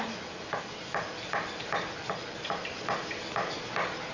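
A metal utensil knocking against a cooking pot in a steady rhythm, about two knocks a second, as in stirring or working food in the pot.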